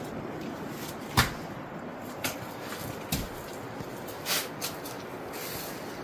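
Scattered knocks and scuffs of crutches and footsteps on cave rock as someone clambers down, the loudest about one and a half seconds in, over a faint steady hiss.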